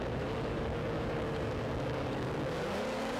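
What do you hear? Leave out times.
Drone's electric motors and propellers running with a steady hum, heard from the camera mounted on the drone itself.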